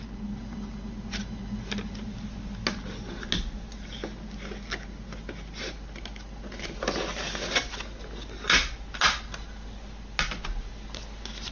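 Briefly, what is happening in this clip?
Plastic CD jewel case handled and opened on a wooden table: scattered light clicks and taps, a brief rustling scrape.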